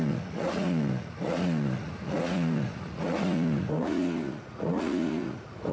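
Aprilia Tuono V4 Factory's 1,077 cc V4 engine revved repeatedly in neutral with the bike standing. Each throttle blip, about one a second, sends the revs up sharply, and they fall away before the next.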